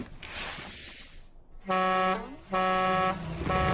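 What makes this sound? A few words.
horn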